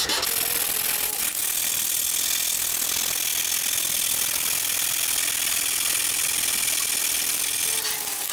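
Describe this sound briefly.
240-grit sandpaper rubbed by hand over a metal spatula blade to clean it up: a steady scratchy rasp.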